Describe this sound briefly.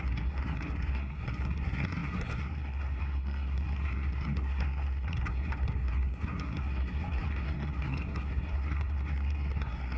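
Mini Cup race car's 600cc motorcycle engine running hard at racing speed, heard on board. The sound is loud and steady, with a strong low rumble beneath the engine note.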